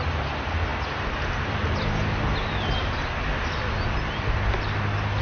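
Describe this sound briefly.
Open-air ambience: a steady hiss with a low rumble underneath, and a few short bird chirps scattered through.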